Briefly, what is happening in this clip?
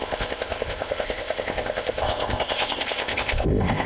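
Electric diamond core drill on its rig stand running steadily while it water-cools and cuts a core from a concrete pavement slab.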